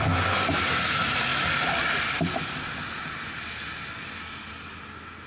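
A road vehicle passing close by, a broad rush of noise that peaks about half a second in and then fades steadily as it goes off down the road. A short sharp knock sounds about two seconds in.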